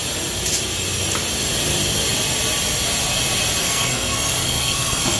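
Steady low rumble with a hiss over it, and a few faint ticks.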